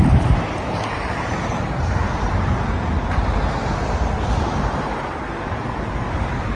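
Steady outdoor street noise of traffic, with wind on the microphone briefly just after the start.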